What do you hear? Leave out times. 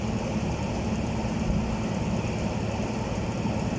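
A steady mechanical drone, like an engine idling, running evenly without change.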